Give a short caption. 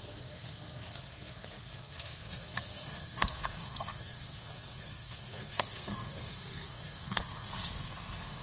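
Steady, high-pitched drone of an insect chorus, unbroken throughout, with a few faint clicks and taps.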